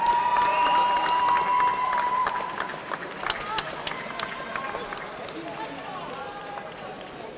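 Sports-hall crowd noise with scattered sharp claps. Right at the start a single high tone rises briefly and then holds steady for about two seconds, the loudest sound here.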